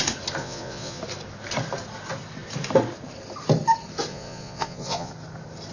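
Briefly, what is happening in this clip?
Three-week-old Border Collie puppies playing.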